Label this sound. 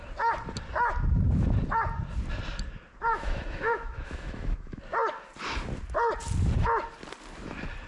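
dog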